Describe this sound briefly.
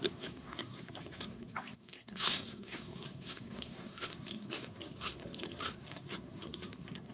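Flaky pastry tart shells bitten and chewed close to the microphone: loud crisp crunches a few times.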